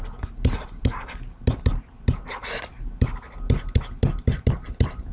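Stylus tapping and scratching on a tablet screen while handwriting. There are sharp clicks about four times a second, with a soft scrape of the pen tip between some of them.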